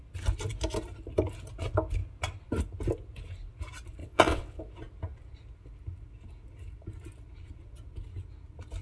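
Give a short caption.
Chopped vegetable pieces dropping into and being shifted around a Cosori air fryer basket: irregular light taps, knocks and clinks, a few at a time.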